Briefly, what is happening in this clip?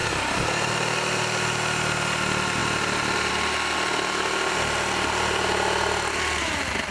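Corded reciprocating saw cutting a round hole through asphalt roof shingles and the wood decking beneath, its motor whine shifting in pitch as the blade loads and frees.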